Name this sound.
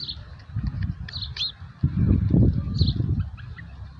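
francolin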